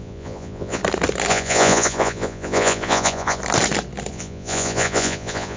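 Plastic soft-bait package crinkling and crackling as it is worked and pulled open by hand, with sharper crackles about two seconds in and again near four seconds.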